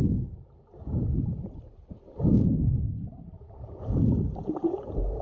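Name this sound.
underwater water movement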